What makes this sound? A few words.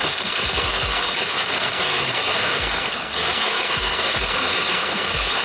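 power drill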